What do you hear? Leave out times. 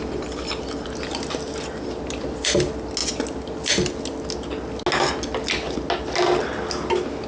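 Close-up eating sounds: chewing and biting of stir-fried chicken, with scattered sharp clicks of chopsticks and a metal spoon against the steel pan and bowls. A faint steady hum runs underneath.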